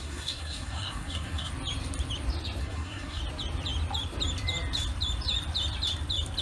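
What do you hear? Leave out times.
A brood of ducklings peeping constantly, many rapid high peeps running together.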